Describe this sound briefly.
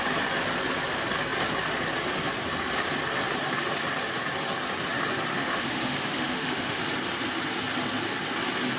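Westpoint countertop blender's motor running steadily, grinding chopped raw tomatoes into a smooth puree.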